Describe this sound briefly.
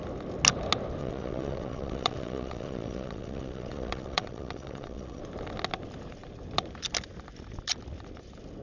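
Mountain bike riding fast over a rough, rocky dirt trail: steady wind rumble on the microphone and tyre noise, broken by frequent sharp rattles and clacks from the bike jolting over stones and roots.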